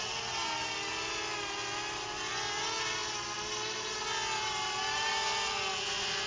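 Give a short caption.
Tarot 250 quadcopter's Emax brushless motors and propellers whining in flight, the pitch rising and falling as the throttle changes.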